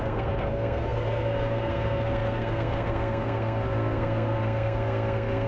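Outboard motor driving a wooden fishing canoe at steady cruising speed: an even engine hum that holds one pitch, with water rushing past the hull.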